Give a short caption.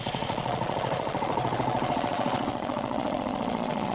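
Royal Enfield Bullet motorcycles' single-cylinder engines running as the bikes ride past one after another, a rapid even beat with pitch rising and falling as they pass.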